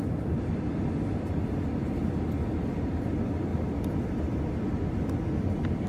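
Steady cabin noise inside an Airbus A320-200 on approach to land: a loud, even rumble of engine and airflow heard from a window seat over the wing.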